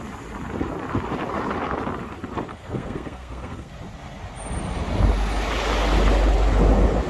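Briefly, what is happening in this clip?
Road traffic on a town street: a string of cars passing one after another, each swelling and fading.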